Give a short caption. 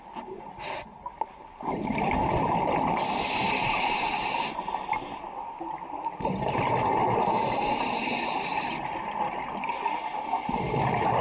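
Scuba diver breathing through a regulator underwater.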